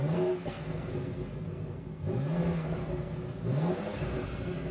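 BMW S58 twin-turbo inline-six in a 2020 X3M, freshly flashed with an MHD tune, blipped three times from idle, its pitch rising and falling with each blip, with exhaust burble as the revs drop.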